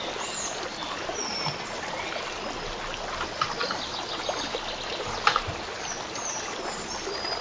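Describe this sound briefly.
Steady, faint background hiss, with scattered faint high chirps and a few soft clicks.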